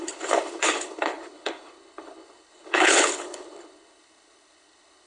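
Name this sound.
paper bag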